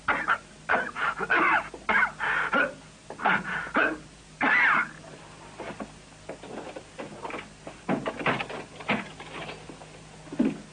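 A man laughing in a run of short bursts for about six seconds, then fainter scattered clicks and knocks.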